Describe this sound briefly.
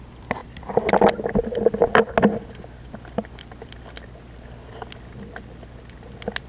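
Muffled water sound heard from a camera held underwater while snorkelling: scattered sharp clicks and knocks.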